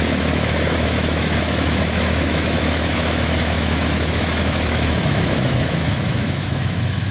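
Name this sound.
aircraft engine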